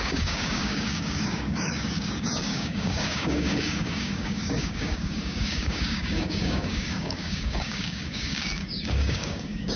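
A wad of paper towels gripped in tongs being rubbed back and forth across the hot, oiled steel top of a Blackstone griddle, a steady rough wiping noise with small ticks, as a thin seasoning coat of oil is spread.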